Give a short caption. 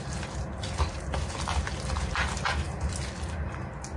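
Plastic spoon stirring a thick yogurt-and-spice marinade paste in a glass bowl: soft wet squelching with irregular light clicks as the spoon knocks against the glass.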